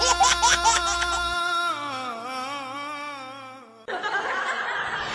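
A woman's long, wavering wail that slides down in pitch, followed about four seconds in by a short burst of laughing.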